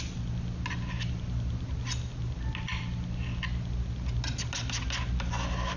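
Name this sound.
palette knife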